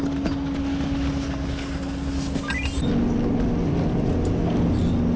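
Chairlift station machinery running with a loud, steady mechanical hum. The hum drops slightly in pitch about three seconds in, and a few clicks come near the end.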